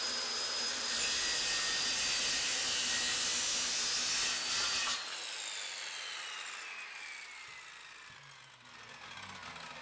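Skilsaw corded circular saw running at speed with a steady high whine, then cutting across a 2x4, louder and rougher for about four seconds from about a second in. Once the cut ends the motor is switched off and the blade coasts down, its whine falling steadily in pitch until it nearly stops.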